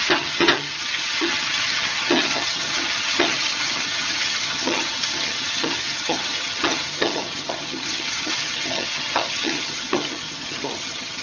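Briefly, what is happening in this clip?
Drumstick (moringa) pieces sizzling in hot oil with onion and tomato in a nonstick pan, a steady hiss.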